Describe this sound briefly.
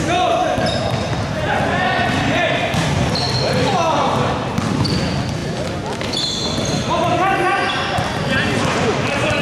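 A basketball bouncing on an indoor court floor during play, with short high squeaks and players' shouts echoing through a large hall.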